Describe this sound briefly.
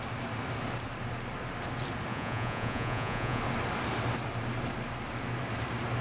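Steady low mechanical hum with a broad hiss, the constant background drone of machinery, and a few faint light ticks of a knife working on a plastic cutting board.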